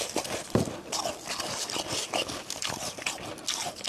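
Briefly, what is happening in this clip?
Freezer frost being bitten and chewed.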